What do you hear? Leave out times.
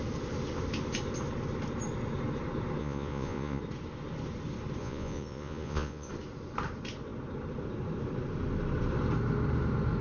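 Ride inside a Mercedes-Benz Conecto G articulated city bus: engine rumble and road noise.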